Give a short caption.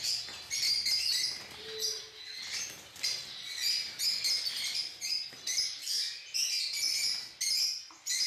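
Caged lovebirds and other small parrots chattering, a dense run of short, high-pitched chirping calls with no pause.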